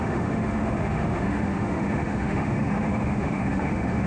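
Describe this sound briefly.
Jet airliner cockpit noise during final approach and landing: a steady rush of engine and airflow noise with a constant low hum.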